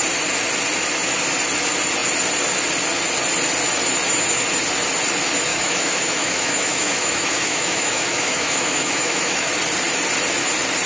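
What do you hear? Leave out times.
Steady jet engine and airflow noise inside a Su-27 fighter's cockpit, with a faint high whine over it.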